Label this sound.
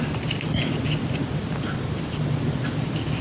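card handling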